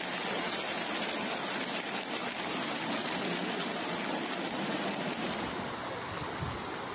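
Steady, loud rush of flash-flood water and heavy rain.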